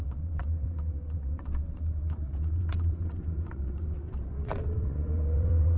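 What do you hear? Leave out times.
Holden Adventra's Alloytec V6, heard inside the cabin, pulling away and accelerating, its engine note rising and falling several times as the automatic shifts.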